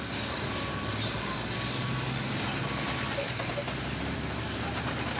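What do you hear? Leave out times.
Marion Osgood steam shovel working, its steam engine running and its gearing and chains moving the dipper.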